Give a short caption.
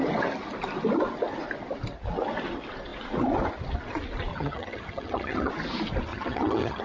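Double-bladed paddle strokes through river water.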